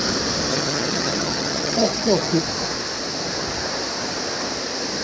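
Steady rush of water spilling over a low weir into a shallow pool. A little past one and a half seconds in, three short sounds fall quickly in pitch.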